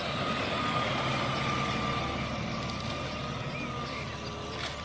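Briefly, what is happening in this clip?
Rear-loading garbage truck running at the kerb, its engine and machinery making a steady heavy noise with a thin high whine held throughout.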